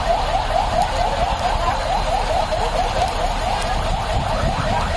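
Police siren on a convoy escort vehicle in fast yelp mode, about six rising sweeps a second, over a steady low rumble of traffic.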